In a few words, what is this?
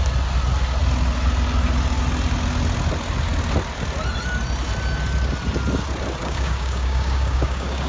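wood chipper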